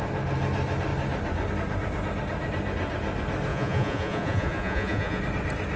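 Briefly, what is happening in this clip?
Sand dredger's engines running with a steady low drone, over the rushing splash of sand-and-water slurry pouring from the discharge pipe into the barge's hold.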